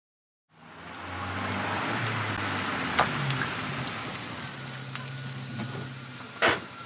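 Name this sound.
car door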